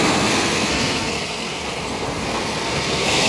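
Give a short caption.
Sea waves breaking and washing in.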